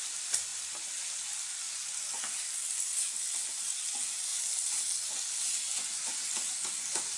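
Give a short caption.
Grated beetroot and carrot sizzling in a pan while a wooden spatula stirs and scrapes through them.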